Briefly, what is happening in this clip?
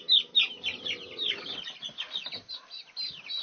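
Young chickens peeping over and over, a quick run of short, high, falling calls as they are handled in a plastic crate.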